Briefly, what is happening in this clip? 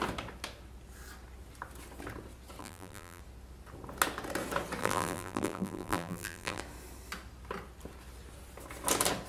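Crinkling and crackling of a packaged popcorn bag being handled and opened, with popcorn pieces rustling as they are taken out.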